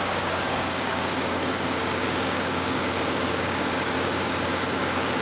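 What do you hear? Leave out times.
Cummins QST30 V12 turbodiesel of an 800 kW DQFAB generator set running steadily, heard from inside its enclosure, with a constant high-pitched whine over the engine's steady low hum.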